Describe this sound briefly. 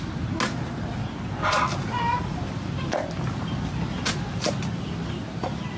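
Cleaver chopping water spinach stems on a round wooden chopping board: sharp, irregular knocks, about nine in all.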